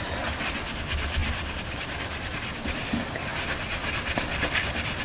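Cotton bud rubbing and scraping over a small plastic toy hat, working off paint softened in brake fluid: a faint, continuous scratchy rubbing.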